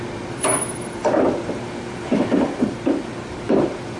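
A hardened scribe, held fixed in a milling machine's collet, scrapes a shallow key slot into a metal part as it is worked back and forth by hand, taking a couple of thousandths per pass. It makes a series of short scrapes and clicks, about six in four seconds, with no spindle running. The first and loudest comes about two-thirds of a second in, with a brief high ring.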